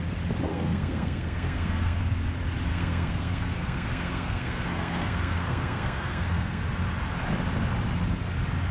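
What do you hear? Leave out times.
Outboard motor of a Progress motorboat running steadily under way, a constant low drone, with water rushing past the hull and wind on the microphone.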